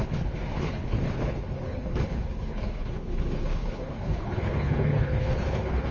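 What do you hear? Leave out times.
Inside a moving 2005 Scania CN94UB Omnicity single-deck bus: steady diesel engine and drivetrain rumble, with a whine that slides up and down in pitch as the bus speeds up and slows, and occasional knocks and rattles from the body.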